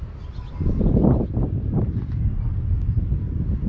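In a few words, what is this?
bird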